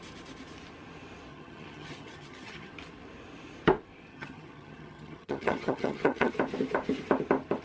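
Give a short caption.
Paper towel rubbed hard over a painted wooden frame, scrubbing the paint off to give a chippy, distressed finish.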